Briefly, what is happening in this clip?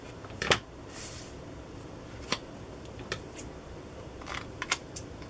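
Paper and cardstock being handled and rustled, with a few short, sharp crinkles and taps scattered through.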